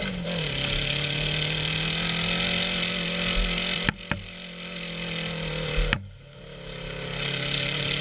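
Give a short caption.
550cc dune buggy engine running while driving, its pitch rising and falling with the throttle.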